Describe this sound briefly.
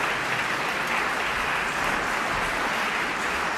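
Concert audience applauding steadily, a sustained wash of many hands clapping.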